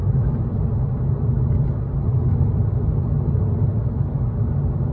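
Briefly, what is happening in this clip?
Steady low rumble of a car driving along a road, heard from inside the cabin: engine and tyre noise.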